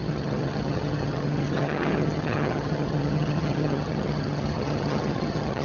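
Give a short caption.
Steady rumble and hiss of harbour and vehicle traffic.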